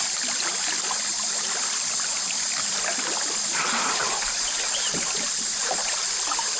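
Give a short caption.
River current running steadily past the boat.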